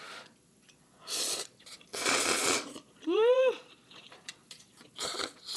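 Several long, hissing slurps of instant ramen noodles drawn into the mouth, with a short hummed 'mm' a little past halfway and another slurp near the end.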